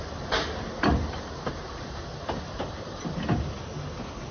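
Narrow-gauge steam locomotive running along the line, heard close up from just behind the engine: a steady rumble and hiss with a string of sharp, irregularly spaced exhaust puffs and knocks of wheels and couplings, the loudest about a second in.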